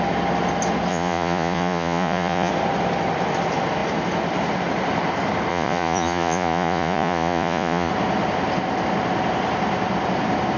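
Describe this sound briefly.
Inside a Volvo B10M single-deck bus on the move: its underfloor six-cylinder diesel drones steadily under road noise, with a steady whine above it and a few faint light rattles.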